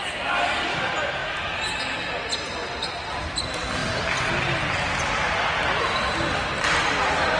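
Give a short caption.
Indoor volleyball play on a hardwood court: sneakers squeak sharply on the floor several times, and the ball thuds as it is hit and bounced, under players' voices calling out in an echoing sports hall.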